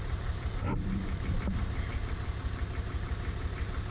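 Backhoe engine idling steadily, with one short knock about half a second in.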